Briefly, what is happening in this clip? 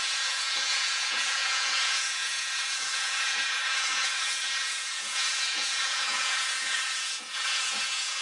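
Steam locomotive starting away with a train, its cylinder drain cocks open: a loud steady hiss of steam over regular exhaust beats.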